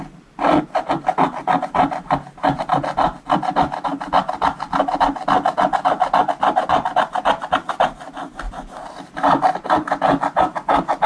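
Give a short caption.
Wooden scratch stylus scraping the black coating off a scratch-art sheet in quick, dense little strokes, with short pauses.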